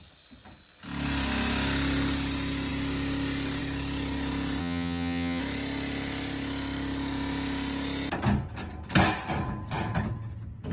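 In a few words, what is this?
demolition hammer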